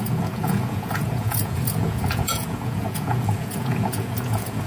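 Hand kneading and squishing a thick, wet gram-flour and maida batter in a glass bowl, with scattered light clicks over a low steady hum.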